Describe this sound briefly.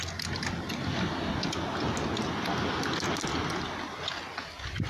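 Small sharp clicks and cracks of fire-roasted crab shells and charred fish being broken and picked apart by hand.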